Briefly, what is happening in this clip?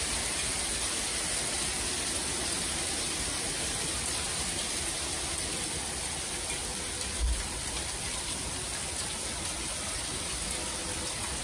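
Small hailstones falling steadily, a dense even patter.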